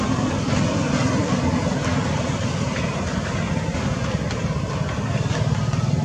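A steady low rumble, with one sharp click about a third of half a second in.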